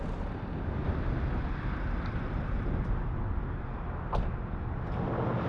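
Steady road and engine noise inside a moving van's cab, a low rumble, with one sharp click about four seconds in.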